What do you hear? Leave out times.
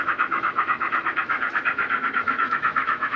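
Bachmann 45XX Prairie model steam locomotive's Loksound 5 micro sound decoder playing a Jamie Goodman steam sound through a small sugarcube speaker.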